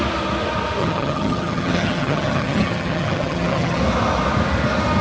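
Football stadium crowd noise: a steady roar from the stands with massed fans chanting, growing a little louder after the middle.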